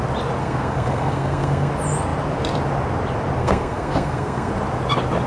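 A steady low mechanical hum, with one sharp click about three seconds in.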